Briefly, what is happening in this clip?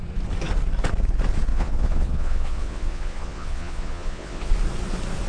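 Wind buffeting the microphone.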